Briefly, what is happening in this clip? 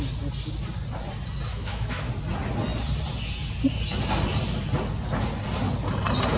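Insects droning steadily at a few high pitches over a low outdoor rumble.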